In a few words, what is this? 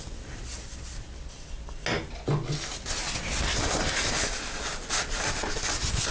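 paper towel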